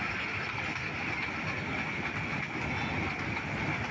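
Small kiddie-ride toy train running on its circular rail track, a steady rumble with faint ticks, under a steady high-pitched hiss.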